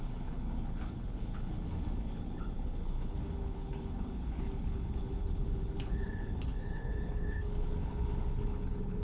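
A phone's text-message alert: two chiming notes about half a second apart, ringing out briefly, about five and a half seconds in. Under it runs the steady low hum of a window air conditioner.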